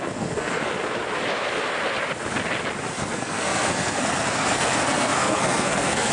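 River water splashing and surging as SUVs drive through a shallow ford, pushing bow waves. It grows louder about three and a half seconds in, as a Hyundai Tucson ploughs through close by.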